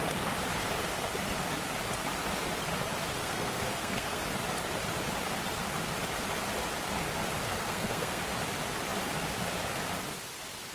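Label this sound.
creek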